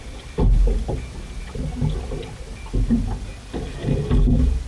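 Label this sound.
boat hull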